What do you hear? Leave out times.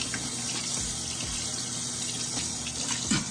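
Kitchen faucet running steadily, its stream falling onto a man's mouth as he drinks straight from it over a stainless-steel sink.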